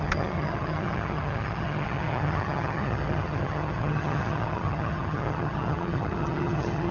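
Air Tractor AT-502 crop-duster's turboprop engine and propeller running at low taxi power, a steady drone that grows a little louder near the end as the plane taxis closer.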